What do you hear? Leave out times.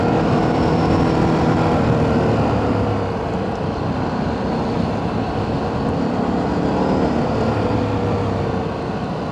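Ducati adventure motorcycle's engine running steadily under way on a dirt road, its pitch rising and falling a little, over a constant rush of wind and tyre noise.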